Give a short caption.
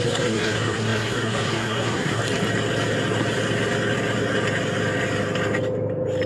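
Steady, even rushing noise with a constant low hum under it and no distinct events.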